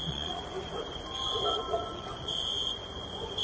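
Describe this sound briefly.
A steady high-pitched tone that swells and fades irregularly, over a faint low murmur.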